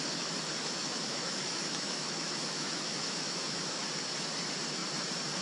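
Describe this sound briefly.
Steady, even background hiss with no distinct events, brightest high up.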